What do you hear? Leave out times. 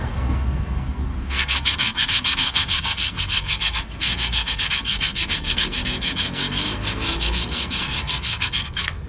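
Sandpaper rubbed by hand on the rusty steel wheel hub of a van's rear axle, in quick back-and-forth strokes.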